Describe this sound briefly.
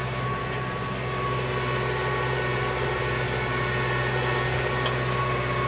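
Kubota M7060 tractor's four-cylinder diesel engine running steadily under load while pulling a seven-shank chisel plow through the soil, heard from the cab.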